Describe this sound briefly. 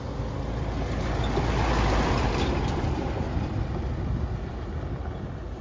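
Dump truck driving past on a dirt road.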